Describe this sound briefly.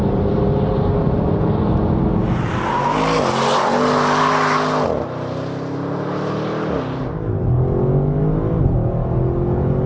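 Audi RS6 Avant's twin-turbo 4.0-litre V8 accelerating hard, revs climbing and dropping back at each upshift, again and again.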